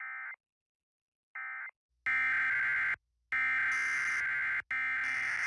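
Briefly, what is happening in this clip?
Emergency Alert System data tones.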